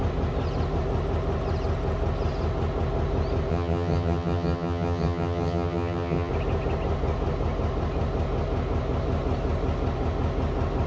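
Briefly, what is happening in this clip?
Diesel-electric locomotives idling, their engines running with a steady low drone.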